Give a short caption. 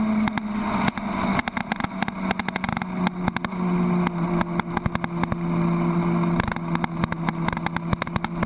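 Suzuki Hayabusa's inline-four engine running at track speed, its note rising and falling a few times with the throttle, under heavy wind buffeting on the microphone.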